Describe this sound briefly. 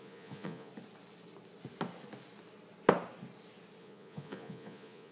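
Spatula knocking and scraping against a stainless steel saucepan while beaten egg whites are folded into the milk and yolk mixture.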